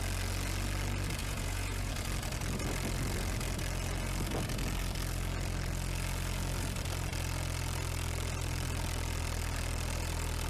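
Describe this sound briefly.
Vintage tractor engine running steadily under load as it drags a weight-transfer sled on a chain.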